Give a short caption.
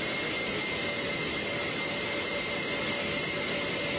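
Airliner's jet engines spooling up.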